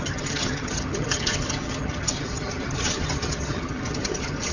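Foil wrapper of a baseball card pack crinkling and rustling as it is torn open and the cards are pulled out, a run of crisp crackles.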